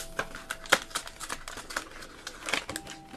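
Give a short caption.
Irregular light taps, clicks and faint crinkles of trading cards and foil booster-pack wrappers being handled on a tabletop.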